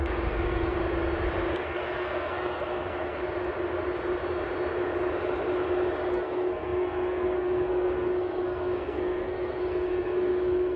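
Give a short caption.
Airbus A330-200 airliner's twin jet engines running at low power as it taxis, a loud, steady whine over a spread of engine noise.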